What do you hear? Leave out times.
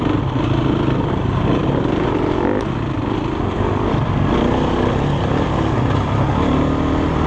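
Enduro dirt bike's engine running under way on a muddy trail, its pitch repeatedly rising and falling as the rider opens and closes the throttle.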